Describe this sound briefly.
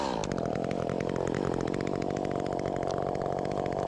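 Chainsaw cutting a limb of a dead white oak.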